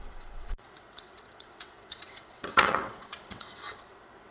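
Light clicks and taps of small parts being handled on a workbench: a thin sheet-metal shield and a small circuit board from an oscilloscope's switch assembly, with one louder clack near three seconds in. A low hum cuts off abruptly under a second in.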